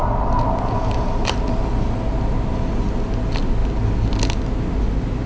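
Scissors snipping through a gauze bandage: a few short, sharp snips spaced a second or two apart over a low, steady drone.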